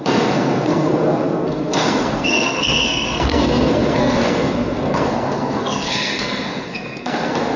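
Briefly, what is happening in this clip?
Sharp hits and short shoe squeaks on a badminton court, over a steady murmur of voices in an echoing sports hall.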